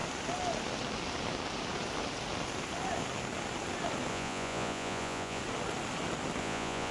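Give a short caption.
Heavy rain pouring down steadily: a dense, even hiss with no break.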